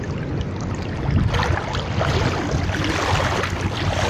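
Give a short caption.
Legs wading through a shallow gravel-bed river.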